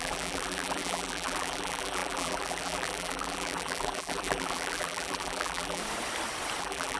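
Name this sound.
creek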